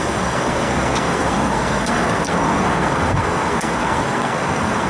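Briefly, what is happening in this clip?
A handful of scattered, sharp metal clicks from a wrench on the bicycle's seat-clamp bolts as the saddle is adjusted, over a steady faint hiss.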